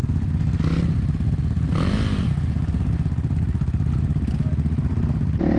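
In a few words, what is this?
motorcycle engine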